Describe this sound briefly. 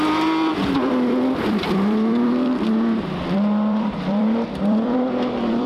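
Rally car engines at full throttle on a gravel stage, the revs rising and dropping again and again through gearchanges and lifts.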